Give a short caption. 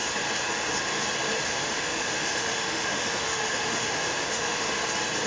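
Puffed-snack machine running with a steady whir and hiss, its motor going constantly while the puffed pieces spill off its chute into a plastic bin.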